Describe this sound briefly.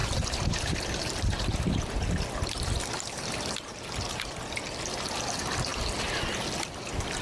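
Fresh water running steadily out of a boat's scupper and trickling onto the snout of a drinking manatee and the water surface, with a few sharp splashes.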